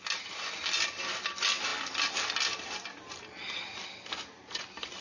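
Pumpkin seeds being stirred while they dry-toast, with irregular scraping strokes and the dry rattle and clicking of the seeds being moved around.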